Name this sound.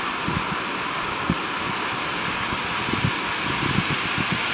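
river rapids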